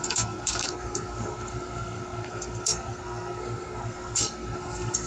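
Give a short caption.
Wooden chopsticks clicking and tapping against a clear plastic takeout container, with light plastic crackles, in sparse, irregular ticks over a faint steady hum.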